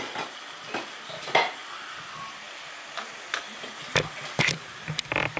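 Ground pork and sliced peppers sizzling in a nonstick pot, with a slotted spatula scraping and knocking against the pot as it is stirred. The knocks come thicker near the end.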